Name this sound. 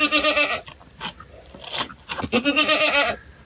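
goat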